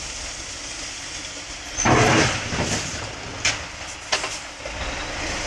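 A thick tree branch knocks against the roof antenna of a tipper truck's cab: one loud clattering knock about one and a half seconds in, followed by a few lighter ticks, over the low steady running of the truck through standing water.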